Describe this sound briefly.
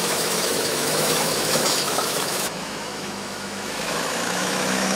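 Diesel engine of heavy earth-moving machinery (a wheel loader or excavator) running steadily at low revs under a hiss of outdoor noise.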